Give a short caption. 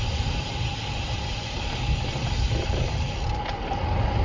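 Wind rushing over a GoPro's microphone and tyre noise as a road bicycle rolls along a concrete street.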